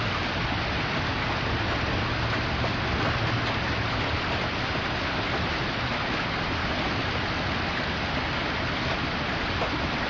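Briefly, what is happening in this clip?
Heavy hail falling: a loud, steady roar of hailstones and rain striking the ground, grass and street.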